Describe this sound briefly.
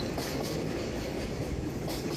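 Freight train of mostly empty Koki container flatcars rolling past, the wheels clattering over rail joints in a steady clickety-clack over a running rumble.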